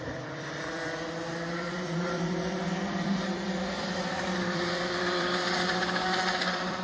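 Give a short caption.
Several racing go-kart engines, their pitch climbing as they accelerate.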